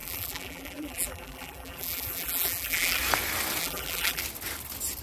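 Child's bicycle rolling along a dirt road: a steady noise of tyres on the gravelly surface over a low rumble, with scattered small clicks and knocks.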